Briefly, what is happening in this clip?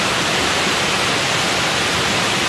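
Water pouring down a curved concrete dam spillway into the pool below: a steady, even rush of falling water.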